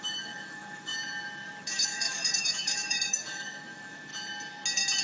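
Steam locomotive's bell ringing: metallic strikes about every half second, becoming louder and denser about two seconds in and again near the end, over a steady ring.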